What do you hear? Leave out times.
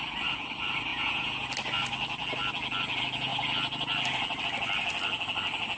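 A dense chorus of field frogs calling in wet rice fields after heavy rain: a steady high trilling mass.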